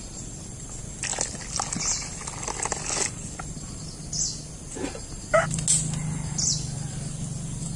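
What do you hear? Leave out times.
Sharp knocks and clicks at irregular intervals as food is cut on a boti blade over a wooden board.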